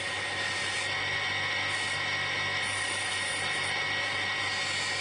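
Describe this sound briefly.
Belt-driven buffing machine running steadily, a low hum with a high whine from its spinning stitched cloth mops, while a small metal part is held against one mop and polished.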